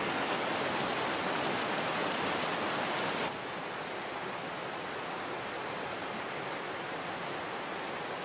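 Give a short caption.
Continuous rushing of fast, churning stream rapids, a steady even noise with no other sounds.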